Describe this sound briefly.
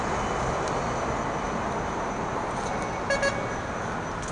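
Steady background hum of a rail transit station concourse.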